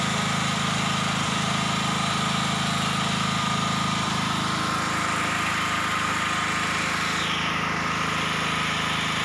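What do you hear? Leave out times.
7000 W portable petrol generator's air-cooled engine running at a steady, unchanging speed.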